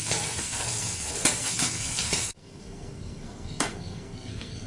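Food sizzling as it fries in a pan on a gas stove, with a few clicks and scrapes of a metal spatula stirring it. The sizzle cuts off suddenly about two and a half seconds in, leaving a fainter hiss and one knock.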